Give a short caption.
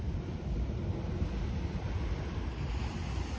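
Small surf waves breaking and washing onto a sandy shore, with wind buffeting the microphone throughout.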